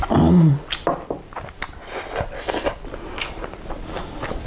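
A short voiced sigh right after a drink of water, falling in pitch about half a second in. It is followed by scattered small mouth clicks and soft rustles of a hand working rice.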